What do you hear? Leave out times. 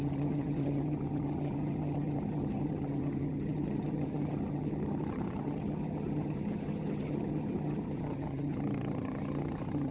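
2006 Suzuki S40 Boulevard's 650cc single-cylinder engine running steadily under way on the road, its note stepping down and back up several times as the throttle changes.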